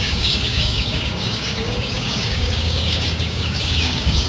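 Birds chirping in a dense, continuous chatter, over a steady low rumble.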